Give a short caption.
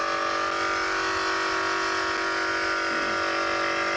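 The motor of a homemade machine starts up and runs steadily.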